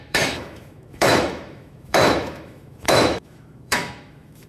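Steel hammer striking a Honda Pilot's front steering knuckle, metal on metal: five blows about a second apart, each ringing briefly. The hammering is to shock the tie rod end's stud loose from the knuckle.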